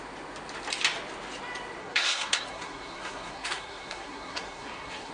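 Metal firing shovel clinking and scraping at the firehole of the YG steam locomotive's firebox as the fire is lit up, a few sharp metallic clinks with a scrape about two seconds in, over a steady rushing noise.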